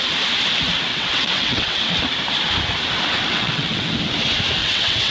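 Heavy rain pouring steadily in a strong windstorm, with gusts buffeting the microphone and making an uneven rumble under the hiss of the rain.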